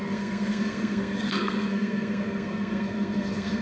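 Steady low hum, as from a fan or other small appliance running in the room. About one and a half seconds in comes one brief, falling chirp.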